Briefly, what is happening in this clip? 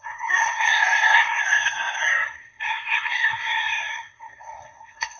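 Loud animal calls.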